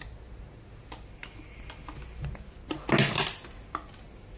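Small clicks and light clinks of a stainless steel watch and its mesh band being handled and turned in the hand, with one brief louder rattle about two-thirds of the way through.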